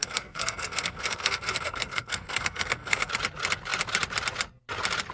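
Rapid, irregular clatter of typewriter keys, several strokes a second, breaking off briefly about four and a half seconds in and then resuming.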